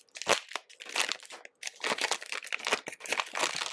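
Clear plastic wrapping crinkling in quick, irregular crackles as hands pull it off a stack of Play-Doh tubs.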